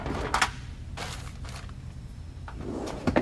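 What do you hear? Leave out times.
Scattered clicks, knocks and rustling of small objects being picked up, moved and set down on a workbench, over a steady low background hum.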